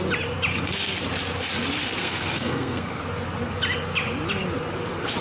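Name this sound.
pigeon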